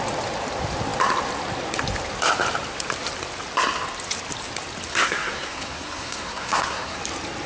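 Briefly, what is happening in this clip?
Pickleball rally.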